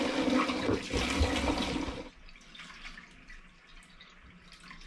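Apple mead pouring from a glass demijohn through a plastic funnel into a plastic jug, a splashing stream with a single knock about a second in. A little after two seconds the pour drops to a quieter, uneven trickle.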